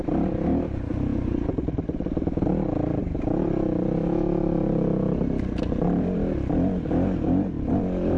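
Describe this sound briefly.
Dual-sport motorcycle engine running as the bike is ridden along a rough trail, its pitch rising and falling with the throttle, with occasional knocks and clatter.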